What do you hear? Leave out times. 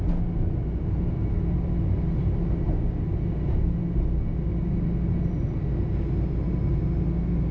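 Inside a Toronto Rocket subway car on TTC Line 1 as it pulls into a station and stands at the platform: a steady low rumble and hum from the car's running gear and ventilation.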